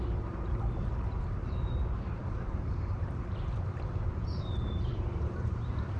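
Steady rush of flowing river water, heaviest in the low end. A few short, high bird chirps come through about one and a half and four and a half seconds in.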